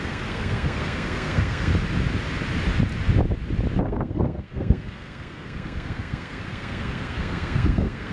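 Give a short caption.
Strong wind rushing through spruce treetops in gusts that swell and ease, with brief lulls, and wind buffeting the microphone with a low rumble.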